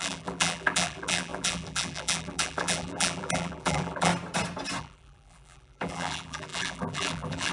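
Small hand plane cutting along the edge of freshly glued cherry veneer, trimming the overhang flush: a run of quick, short scraping strokes about three a second, a pause of about a second, then a second run.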